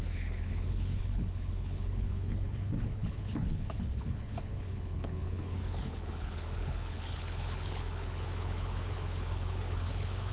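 Jeep Cherokee engine running steadily at low speed while pulling a loaded log arch over a rough forest trail, heard with knocks and rattles from the vehicle jolting over the ground. A sharp clunk stands out about three and a half seconds in.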